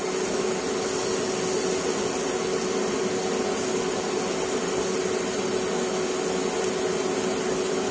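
TIG welding arc burning steadily on a steel gearbox gear and shaft: an even hiss with a steady hum, a little louder from just after the start.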